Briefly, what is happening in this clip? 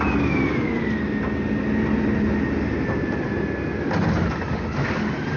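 Mack front-loader garbage truck working its hydraulics: the engine revs and the hydraulic pump whines, rising and falling in pitch in three spells.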